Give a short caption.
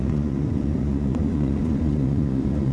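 Jet airliner cabin noise in flight: the steady, mostly low-pitched noise of the engines and the airflow, heard from a window seat, with a faint steady tone above it.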